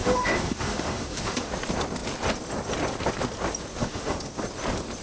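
Tent fabric flapping and snapping hard in storm-force wind: irregular, rapid sharp slaps over a constant low rumble of wind buffeting the tent.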